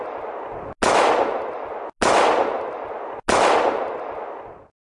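Handgun shots: three sharp shots about a second and a quarter apart, each ringing out with a fading echo that is cut short by the next, after the tail of a shot fired just before. The last one dies away about a second before the end.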